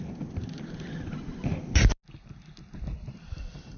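Low rumbling background with faint scattered knocks, a single loud thump about one and a half seconds in, then a sudden break of silence lasting under a second.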